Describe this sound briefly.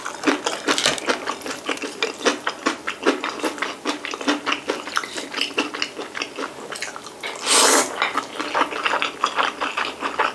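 Close-miked chewing and mouth noises of a person eating, many small wet clicks and smacks.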